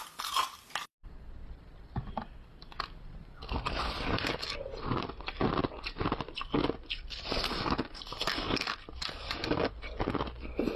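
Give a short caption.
Close-up ice eating: pieces of powder-dusted ice crunched between the teeth and chewed in rapid, repeated crunches.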